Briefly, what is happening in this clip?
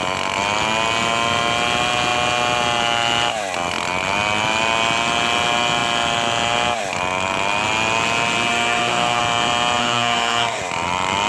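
Home-built chainsaw running at high revs while cutting a coconut-palm log.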